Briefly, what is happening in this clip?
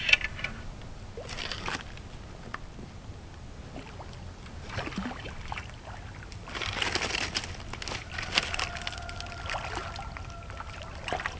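A small blue catfish splashing at the surface as it is reeled in to the bank.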